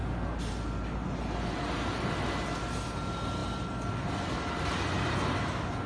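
Short-cycle melamine hot press line running: a steady machine hum with a constant thin whine, and two swells of hissing noise, about one and a half seconds in and again about four and a half seconds in.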